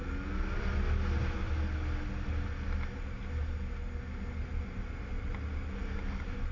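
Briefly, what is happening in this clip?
Yamaha snowmobile engine running under way on a trail ride, its pitch climbing and dropping back again and again as the throttle is worked, over a constant low rumble of wind on the helmet camera.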